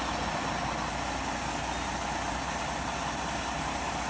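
Steady running noise of a fire tanker idling while hydrant water rushes through a 5-inch hose into its tank, which is at or near full.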